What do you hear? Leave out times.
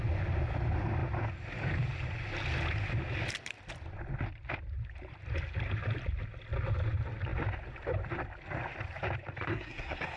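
Rushing water and wind buffeting the microphone of a board-mounted action camera as a surfboard paddles into and rides a wave through whitewater, with scattered splashes and a deep rumble.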